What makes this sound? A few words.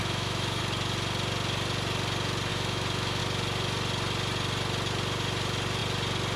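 lawn tractor engine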